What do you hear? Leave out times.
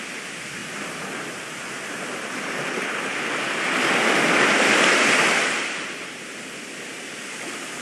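Ocean surf: waves wash in and draw back.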